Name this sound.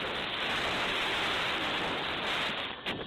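wind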